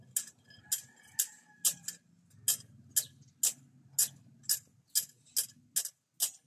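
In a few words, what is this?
rebar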